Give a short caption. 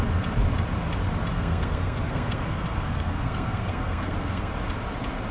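Steady low rumble of a car's engine and tyres on a snow-covered road, heard from inside the cabin while driving slowly, with a faint regular ticking.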